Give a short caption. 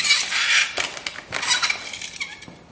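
Metal tongs rummaging through a plastic bag of dry ice, crinkling the bag and clinking the frozen chunks together.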